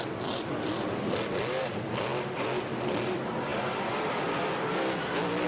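Monster truck engine running hard at high revs, its pitch rising around five seconds in.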